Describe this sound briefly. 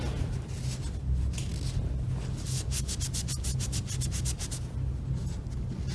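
A cloth rubbing over an old metal greaser as it is wiped clean.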